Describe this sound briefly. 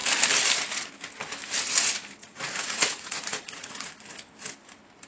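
Gift wrapping paper being torn and crumpled as a present is unwrapped.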